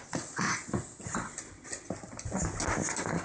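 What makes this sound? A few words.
puppy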